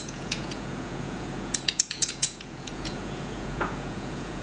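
Spoon clinking against a glass mixing bowl: a few light clicks, then a quick cluster of sharp clinks about two seconds in.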